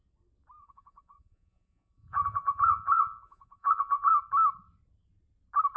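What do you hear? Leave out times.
Zebra dove (perkutut) cooing.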